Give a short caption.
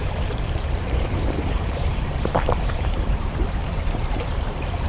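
Creek water running steadily over its bed, with a few faint clicks.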